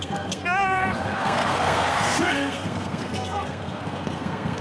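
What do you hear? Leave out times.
Live basketball game sound.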